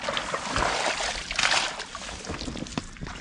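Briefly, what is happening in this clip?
Water splashing and sloshing, with the rustle of a wet weigh sling, as a small grass carp is let out of the sling back into the water.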